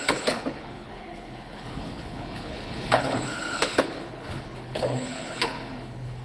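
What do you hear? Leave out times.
Robotic assembly cell at work under a car body: irregular mechanical clicks and clunks, about ten of them.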